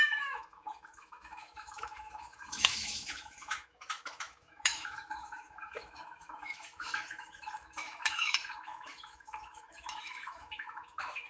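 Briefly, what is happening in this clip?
Metal spoon clinking and scraping on a ceramic plate and plastic bowls as fish is mashed into rice and scooped out.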